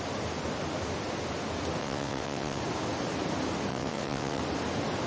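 Steady rushing of a river, an even wash of water noise with no breaks.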